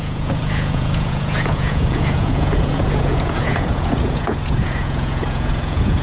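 Car engine idling steadily, with a few light knocks over it; laughter comes in at the very end.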